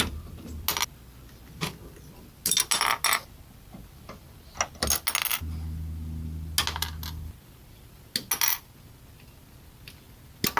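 Side cutters snipping plastic model-kit parts off the sprue: scattered sharp snaps and clicks, with a quick run of them about two and a half seconds in. A faint low hum runs for a couple of seconds around the middle.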